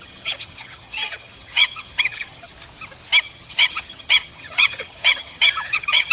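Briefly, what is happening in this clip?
Black-winged stilts calling.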